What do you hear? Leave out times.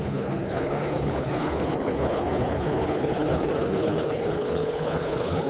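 Several speedway motorcycles, each with a 500cc single-cylinder methanol engine, racing round a shale track. Their engines rise and fall in pitch as the riders accelerate and ease off through the bends.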